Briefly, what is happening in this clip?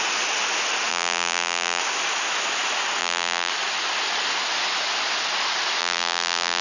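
Mountain stream water cascading over boulders and small waterfalls, a loud, steady rush of falling water.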